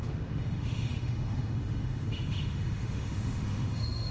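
Street traffic: motorcycle and car engines running in a steady low rumble, with short high horn beeps about a second in and again about two and a half seconds in, and a longer high horn toot near the end.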